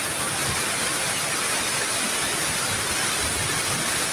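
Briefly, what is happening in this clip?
Flash floodwater from heavy rain rushing down a street in a steady, unbroken torrent.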